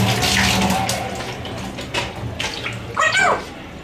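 Alexandrine parakeet giving one short call that rises and falls in pitch, about three seconds in, over a steady hiss like a running tap that fades after the first second.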